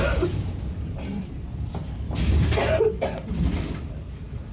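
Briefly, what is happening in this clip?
Schindler hydraulic elevator car running, a steady low rumble inside the cab, with a few short scuffing noises over it.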